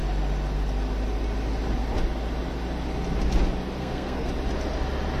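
Steady engine and road rumble inside a Citroën XM cruising at motorway speed, with tyre hiss from the wet road. A couple of brief bumps come about two and three and a half seconds in.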